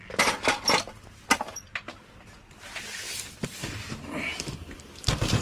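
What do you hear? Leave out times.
Knocks, clicks and clatter of things being handled and moved about.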